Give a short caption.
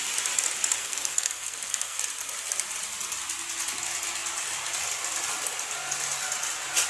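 KATO N-scale 381 series model train running along the layout track: a steady whirring of the motor and wheels, peppered with many small clicks.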